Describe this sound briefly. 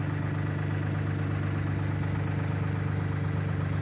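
Tractor engine running steadily.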